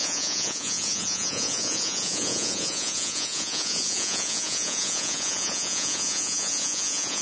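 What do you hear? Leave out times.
Handheld angle grinder with an abrasive disc grinding the steel blade of a kukri, a steady high-pitched grinding hiss of disc on steel. The level dips briefly a few times as the disc is lifted and moved along the blade.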